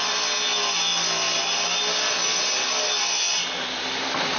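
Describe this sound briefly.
Portable table saw cutting through a long wooden board.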